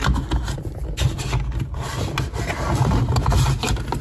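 Plastic trim covers of a rear-view mirror being handled and fitted around the mirror mount: light plastic scraping and rubbing, with a few scattered small clicks.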